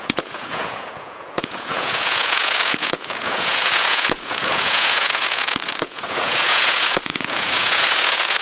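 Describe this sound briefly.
A 25-shot, 30 mm consumer firework cake fires its shells one after another.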